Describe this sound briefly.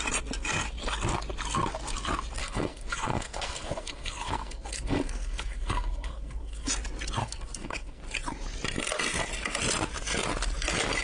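A person biting and chewing hard ice off a frosted ice slab: dense, crisp crunching and cracking.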